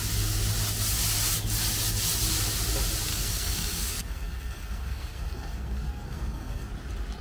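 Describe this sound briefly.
Food sizzling as it fries in hot oil, a steady hiss over a low rumble, jumping abruptly in level several times.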